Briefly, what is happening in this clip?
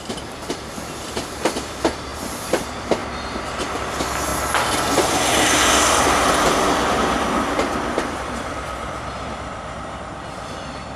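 A GWR High Speed Train running past and away.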